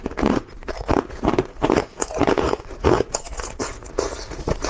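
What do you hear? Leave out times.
Clear, hard ice cubes being bitten and chewed, picked up close by a clip-on microphone: a rapid, irregular run of sharp crunches and cracks as the ice breaks between the teeth.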